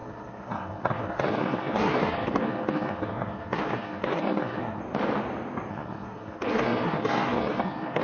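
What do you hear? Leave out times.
Aerial fireworks display: shells bursting one after another in a dense, near-continuous string of bangs and crackles.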